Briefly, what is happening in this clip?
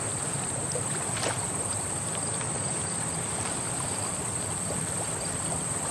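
Steady loud rushing noise like outdoor water ambience.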